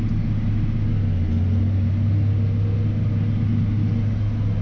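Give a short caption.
Case IH tractor's diesel engine running steadily at road speed, heard from inside the cab as a constant low drone.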